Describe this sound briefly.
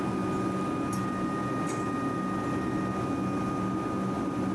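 Melbourne Metro electric suburban train running past.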